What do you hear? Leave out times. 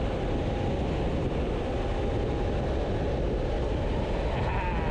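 Steady rush of wind buffeting the microphone during a fast bicycle descent, mixed with road noise. Faint wavering whistling tones come and go over it.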